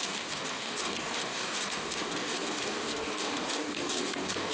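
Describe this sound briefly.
Guinea pig chewing a long green leaf: a rapid run of small, crisp clicks over a steady background hiss.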